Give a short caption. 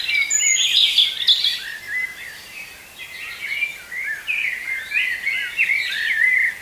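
Wild birds chirping and calling in a busy chorus of quick, high-pitched notes that overlap one another, thinning out briefly a few times.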